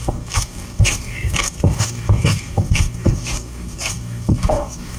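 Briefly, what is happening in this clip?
Hands in plastic gloves mixing and kneading pizza dough in a glass bowl: irregular soft squishes, slaps and taps of dough and hands against the glass, over a steady low hum.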